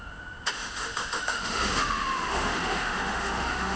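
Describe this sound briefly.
Emergency vehicle siren wailing in slow rises and falls.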